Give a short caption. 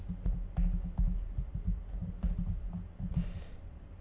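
Typing on a computer keyboard: a quick, irregular run of keystrokes heard mostly as low thuds.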